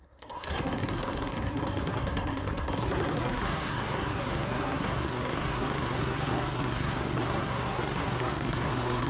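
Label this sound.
lawn mower engine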